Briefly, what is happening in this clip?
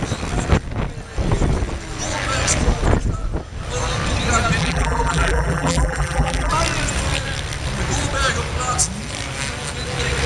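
Strong wind buffeting the microphone with a heavy low rumble, over voices from the crowd and a public-address commentator. Motorcycle engines run faintly in the distance.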